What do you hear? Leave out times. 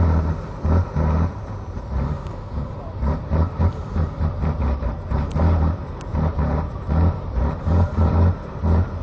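Diesel engine of an off-road trial truck working hard under load on a steep climb, revving up and dropping back again and again.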